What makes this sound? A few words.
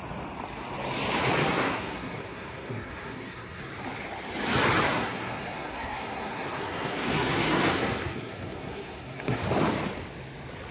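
ocean waves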